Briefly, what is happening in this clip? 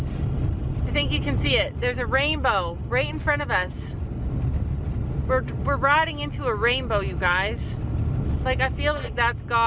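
Steady low rumble of a car driving, heard from inside the cabin, with voices talking over it at intervals.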